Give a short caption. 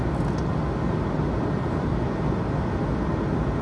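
Airbus A220 cabin noise in the climb after takeoff, heard from a window seat over the wing: an even, steady rush of air and engine from its Pratt & Whitney PW1500G geared turbofans, mostly a low rumble with a faint steady hum above it.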